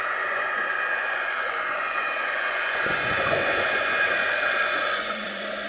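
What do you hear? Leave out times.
Scuba regulator breathing heard underwater.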